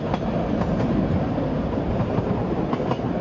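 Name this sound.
steam train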